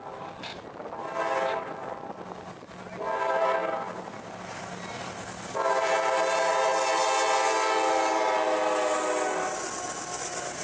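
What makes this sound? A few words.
freight train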